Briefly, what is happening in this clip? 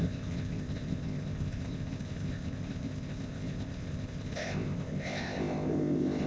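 1967 Buick GS 340's 340 cubic inch V8 heard at the dual exhaust, idling steadily.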